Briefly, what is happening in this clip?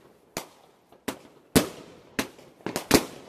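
Consumer firework cake (multi-shot barrage) firing.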